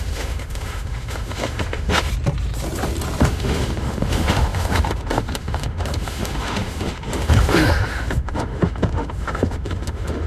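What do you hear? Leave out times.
Plastic lower dash trim panel being handled and fitted into place: irregular clicks, knocks and rattles.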